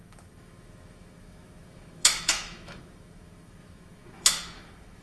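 Click-type torque wrench on a Porsche Cayman's oil drain plug, giving a few sharp clicks, the loudest nearly two and a half seconds in and more near the end, as the plug reaches its set torque of 35 foot-pounds.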